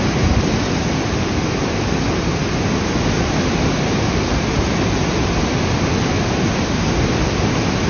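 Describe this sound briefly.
Fast-flowing river water rushing: a steady, unbroken rush, fullest in the low range.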